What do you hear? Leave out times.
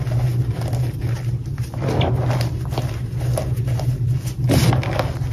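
Hands squeezing and pressing cornstarch mixed with crushed gym chalk in a bowl, giving soft powdery squeaks and crunches.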